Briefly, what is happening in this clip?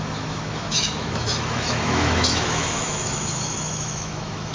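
Spoon clinking and scraping against a metal bowl and a ceramic plate as chunky sambal is spooned out onto fried fish.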